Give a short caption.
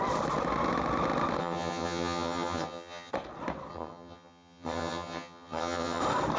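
Small electric motor of a remote-control toy car whining up and down in pitch as it speeds up and slows again and again, driving over a wooden floor. It stops briefly several times.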